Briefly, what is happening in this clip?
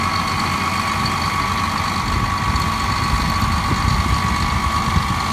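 Engine of a 2014 RoGator RG1300 self-propelled sprayer running steadily, with a steady high whine over the low rumble.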